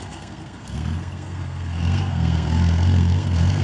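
Heavy diesel engine working hard under load. A deep, steady note comes in abruptly about a second in and grows louder toward the end.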